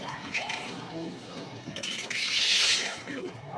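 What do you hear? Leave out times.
T-34/85 tank's V-2 V12 diesel engine running steadily as the tank drives and pivots, under constant crowd chatter.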